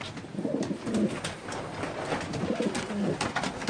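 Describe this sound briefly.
Maltese pigeons cooing, several birds overlapping in repeated low calls, with scattered sharp clicks and knocks.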